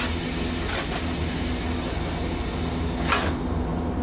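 Hiss of compressed air venting from a Hankai tram standing at a crossing, cutting off suddenly about three seconds in, over the streetcar's steady low equipment hum.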